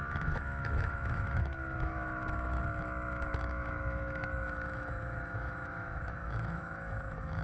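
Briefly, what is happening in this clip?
Motorboat engine running at speed over a heavy rumble of water and wind.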